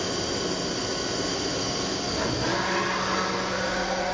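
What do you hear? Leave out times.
Milltronics RH19 CNC vertical machining center running: a steady mechanical drone with a high-pitched whine.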